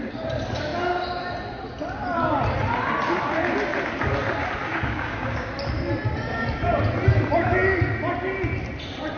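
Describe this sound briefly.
Basketball bouncing on a hardwood gym floor during play, with short sharp knocks and voices of players and spectators echoing in a large hall.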